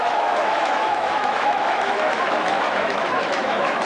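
Audience applauding, with crowd voices mixed in.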